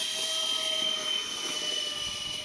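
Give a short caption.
A radio-controlled Boeing 747 model's engines whining and spooling up for the takeoff run.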